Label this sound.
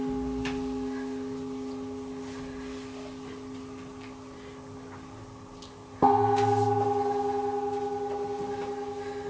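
singing bowl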